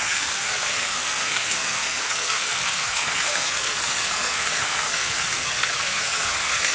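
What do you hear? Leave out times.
Steady rushing hiss of a flowing creek, with a few sharp clicks.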